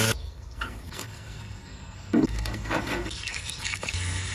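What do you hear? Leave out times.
Birds chirping over outdoor ambience.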